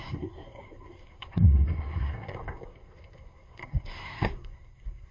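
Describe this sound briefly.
Heard underwater: a scuba diver breathing through the regulator.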